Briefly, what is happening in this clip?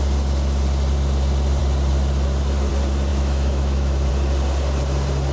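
Drone of a C-130's four Allison T56 turboprop engines heard inside the aircraft in flight: a loud, steady low hum with propeller tones.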